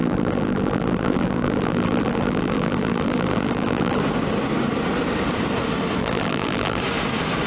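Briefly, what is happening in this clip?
Russian-built metro train approaching through the tunnel and running into the platform, a steady loud rumble of wheels on rail.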